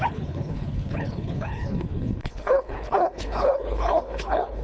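A dog gives a few short rising whines or yelps, then a large dog barks repeatedly and fast, about three barks a second.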